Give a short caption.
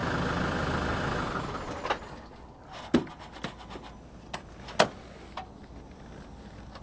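Land Rover Defender 90 engine running as the truck rolls onto the river ice.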